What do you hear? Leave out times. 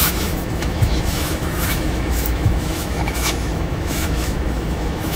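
Hands kneading floured bread dough on a pastry board.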